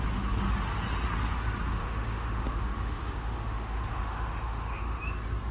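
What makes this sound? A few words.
insect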